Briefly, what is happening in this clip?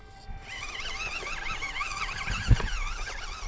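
Whine of a 1/24-scale micro RC crawler's small electric motor and gearbox.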